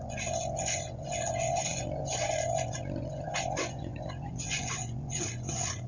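Backpack brush cutter's engine running steadily while the cutting head swishes through grass in repeated hissing sweeps, about two a second. There is one sharp click about three and a half seconds in, as the head strikes something hard.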